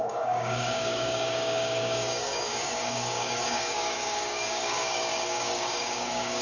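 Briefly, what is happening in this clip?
Table saw running and ripping a board of plywood, the blade's steady whine and hiss loudest while the wood is fed through.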